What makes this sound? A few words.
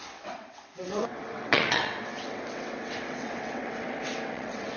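knocking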